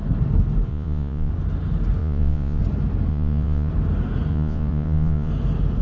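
Steady engine and road rumble heard from inside a moving car's cabin.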